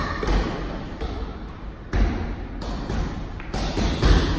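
Irregular dull thumps, a few seconds apart, of blows landing on a hanging heavy punching bag.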